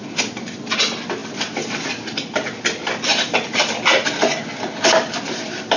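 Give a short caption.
Small cardboard product box being opened by hand: an irregular run of sharp crackles, clicks and rustles as the paperboard flap is pried open and the packaging handled.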